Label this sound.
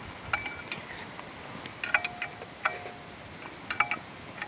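wrench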